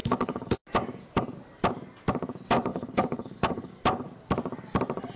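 Stone pestle pounding raw fish flesh into paste on a wooden board, in a steady rhythm of about two strokes a second, each blow followed by a few lighter knocks. The sound drops out briefly about half a second in.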